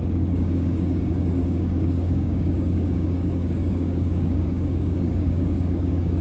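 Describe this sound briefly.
Engine and propeller drone of a small high-wing aircraft, heard from inside the cabin during level flight: loud and steady, a deep hum with a few constant tones above it.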